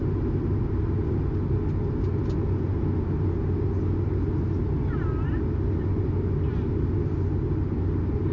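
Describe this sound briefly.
Steady in-flight cabin noise of an Airbus A220 heard beside the wing: a constant low rumble from its Pratt & Whitney PW1500G geared turbofan engines and the airflow, with a steady low hum underneath.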